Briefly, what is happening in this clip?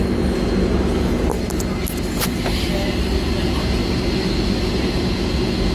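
A train running at a station platform: a steady low rumble with a constant hum, broken by a few sharp clicks and knocks.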